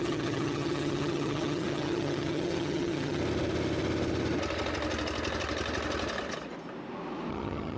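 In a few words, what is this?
motorcycle engine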